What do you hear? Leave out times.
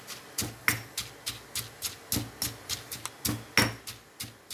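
Stone pestle pounding coconut sambal in a stone mortar.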